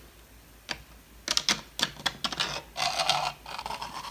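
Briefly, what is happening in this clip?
Upturned plastic cup dragged across a wet, paint-covered canvas panel.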